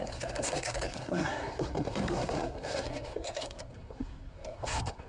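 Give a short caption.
White deck railing sections being handled and lifted: an irregular run of knocks, clatters and scrapes as the stacked panels shift against each other.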